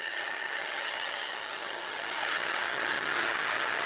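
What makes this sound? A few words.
train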